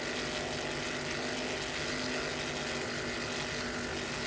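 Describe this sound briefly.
Engines running at a steady, loud drone made of several steady tones.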